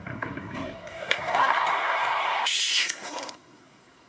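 Spectator crowd cheering and whooping for a vault, swelling about a second in and cutting off abruptly about three and a half seconds in.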